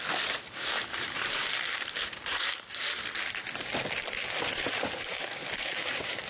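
A sheet of paper being crumpled and rolled by hand and stuffed into a metal charcoal chimney starter, rustling and crinkling irregularly with a few sharper crackles.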